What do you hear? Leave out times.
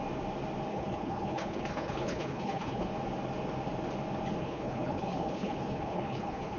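Steady machine hum with a faint constant whine, like a kitchen appliance or fan running.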